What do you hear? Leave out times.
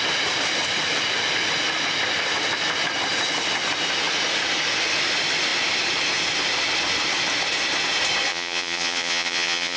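Coal hopper wagons of a freight train rolling past on steel rails.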